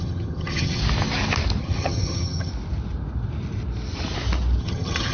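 Thin carbon-copy invoice sheets rustling and crinkling as they are handled and leafed through, with one sharp click about one and a half seconds in, over a low rumble.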